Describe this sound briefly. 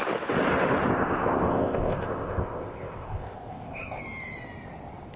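A single break-action shotgun shot, fired up into the trees at a woodpigeon.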